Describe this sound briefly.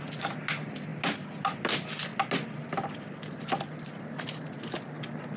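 A cardboard shipping box being opened by hand: scattered clicks, knocks and crinkling of packing.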